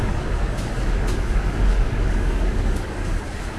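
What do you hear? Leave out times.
Road traffic on a town street.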